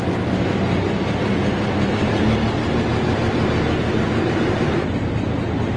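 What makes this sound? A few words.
forklift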